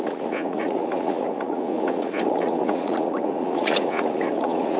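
Water noise around a drifting fishing kayak: a steady wash with small splashes and ticks of water lapping against the plastic hull, and a few very short, faint high beeps.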